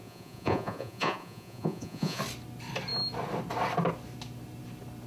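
Sharp knocks and clunks of gear being handled and set down on a wooden locker shelf, the two loudest in the first second or so, followed by rustling and lighter knocks. A steady low hum runs underneath.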